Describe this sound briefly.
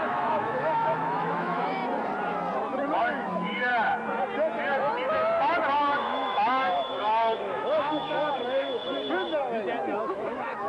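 Stock-car engines running around a dirt track, mixed with the chatter of spectators close by.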